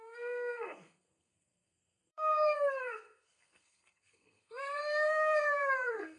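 A dog poisoned by a toad howling in distress: three long cries, each rising then falling in pitch, the last the longest.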